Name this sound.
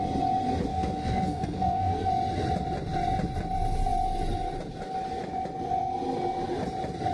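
railroad crossing bell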